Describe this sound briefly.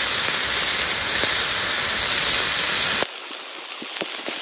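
Wood fire crackling in a fire pit with scattered pops.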